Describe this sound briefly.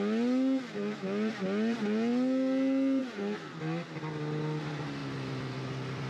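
Snowmobile engine revving up and down over and over as the throttle is worked.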